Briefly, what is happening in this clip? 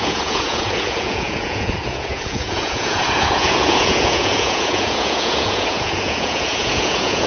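Small waves breaking and washing up a sandy beach.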